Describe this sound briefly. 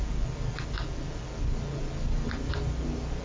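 Small plastic button on a handheld presentation remote being clicked, faintly: four quick double clicks, a press and a release each, spread through the pause.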